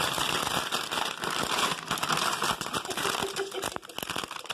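Plastic Pup-Peroni treat bag crinkling and rustling in irregular crackles as a Yorkshire terrier pushes its nose inside and a hand holds the bag open.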